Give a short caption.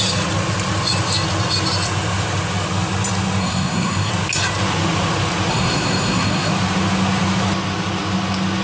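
Hot oil sizzling steadily in a small pot after deep-frying.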